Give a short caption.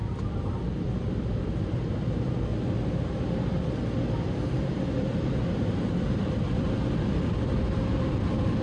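Tunnel car wash air-dryer blowers running.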